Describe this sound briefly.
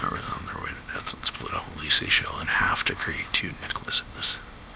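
Soft, near-whispered speech in Japanese.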